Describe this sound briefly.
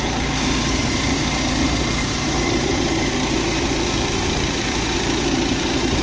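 Woodland Mills HM122 portable bandsaw sawmill running steadily under load, its gas engine driving the band blade through a fir log. Wind buffets the microphone.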